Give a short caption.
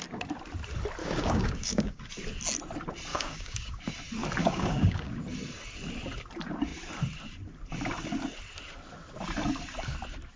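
Water lapping and splashing against a small fishing boat's hull, with wind on the microphone.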